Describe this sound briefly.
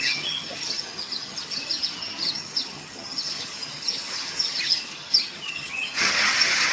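Small birds chirping in short high notes over steady outdoor background noise.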